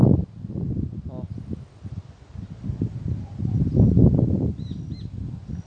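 Wind gusting on the phone's microphone: a low, pitchless rumble that swells at the start and again, strongest, about three to four and a half seconds in.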